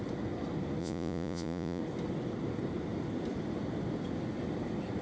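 Steady cabin noise of an Airbus A321 on final approach, heard inside the passenger cabin: engines and airflow over the extended flaps make a low, even rush with a faint steady tone. Two brief ticks come a little over half a second in.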